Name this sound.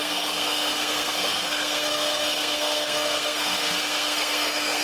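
CNC router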